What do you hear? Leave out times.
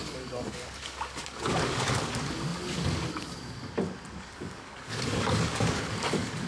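Shallow river water splashing and sloshing as a person wades in with the red float of a submersible pump, with scattered knocks.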